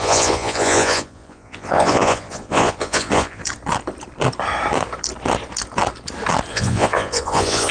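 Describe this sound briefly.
Several people eating a meal: chewing and biting, with spoons and chopsticks clicking against ceramic bowls and plates in many short, irregular taps.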